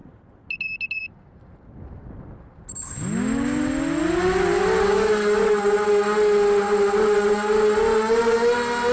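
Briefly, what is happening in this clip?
A quadcopter's brushless motors spinning 6x3-inch (6030) propellers.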